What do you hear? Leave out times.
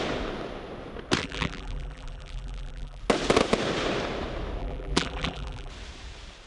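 Brothers Pyrotechnics Viral Spiral firework cake, a category 2 combination Roman candle barrage, firing.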